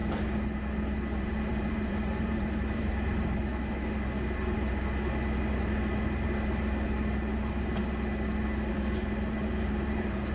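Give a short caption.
Hyundai crawler excavator's diesel engine running with a steady, even hum, with a few brief clatters of debris landing in the steel dump truck bed.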